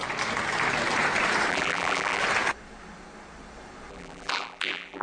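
Audience applauding, cutting off suddenly about halfway through. After a lull, a few sharp clicks of snooker balls being struck come near the end.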